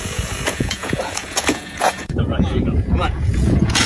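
Pneumatic air brakes on a 1/5-scale Skymaster F-16 RC jet being worked on compressed air: a run of short sharp hisses and clicks over the first two seconds, then low rumble.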